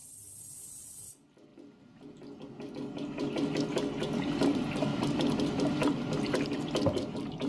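Water in an ultrasonic cleaning tank, churning with a dense crackle of many small clicks. It swells in from about one and a half seconds in, after a brief high hiss.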